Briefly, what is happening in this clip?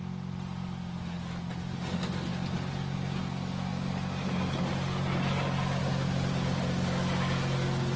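Garden tractor engine running steadily at a constant speed while it pushes snow with a front V-plow.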